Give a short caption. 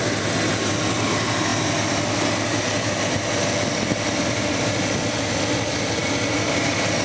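1995 Chevy C1500's 5.7-litre 350 V8 idling steadily, its serpentine belt turning twin high-output alternators on a dual-alternator bracket.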